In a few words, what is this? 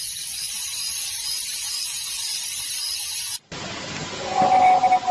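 recording hiss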